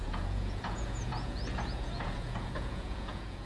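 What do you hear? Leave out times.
Outdoor ambience.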